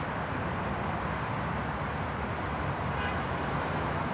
E 42nd St, New York, NY, USA - FDR Drive
Sound of traffic from Franklin D. Roosevelt East River Drive commonly known as the FDR Drive.
Also in the background sounds from the basketball park.
United States, 1 April 2022